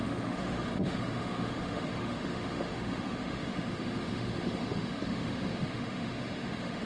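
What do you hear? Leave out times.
Diesel-hauled passenger train rolling away on the track: a steady rumble of coach wheels and distant locomotive engine that slowly fades. A few short sharp thumps break through.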